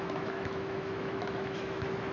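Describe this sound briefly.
Steady noise of surf and wind, with a constant hum running underneath and a few faint clicks.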